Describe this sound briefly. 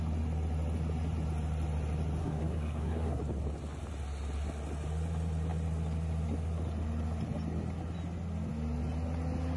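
Komatsu D51 bulldozer's diesel engine running steadily under work.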